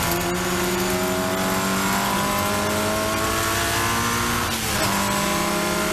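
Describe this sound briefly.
Triumph Spitfire race car's four-cylinder engine at full racing load, heard on board: the revs climb and drop sharply at each upshift, several times over.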